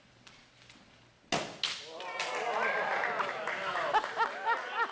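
A balloon bursts with a sharp loud pop about one and a half seconds in, followed at once by a smaller crack. A group of people then cheers and laughs.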